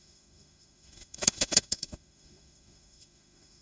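A quick clatter of about six sharp knocks within a second, over a steady high insect drone with faint repeating chirps.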